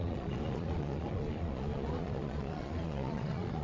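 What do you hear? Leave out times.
Busy city-street ambience: many passers-by talking at once over a steady low rumble of urban traffic.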